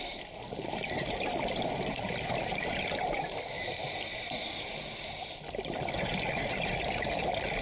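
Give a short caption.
Scuba diver breathing through a regulator underwater.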